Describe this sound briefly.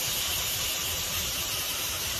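Garden hose pistol-grip spray nozzle sending a steady hissing jet of water against the fins of an air conditioner's outdoor condenser coil, rinsing coil cleaner off a heavily dirt-clogged coil.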